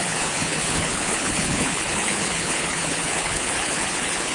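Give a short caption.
Torrential rain pouring down, a steady unbroken hiss.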